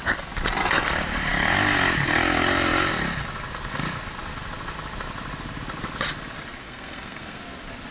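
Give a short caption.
Enduro dirt-bike engines revving in bursts under load on a steep climb, the pitch wavering up and down with the throttle.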